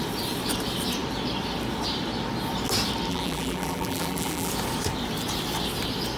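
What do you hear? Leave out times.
Two beagles sniffing and snuffling quietly into the holes of a cardboard box as they hunt for treats. Short sniffs come irregularly, along with occasional sharp taps against the cardboard.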